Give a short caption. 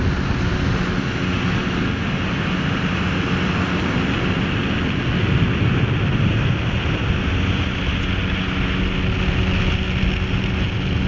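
Microlight trike's engine and pusher propeller droning steadily in flight, with wind rushing over the microphone.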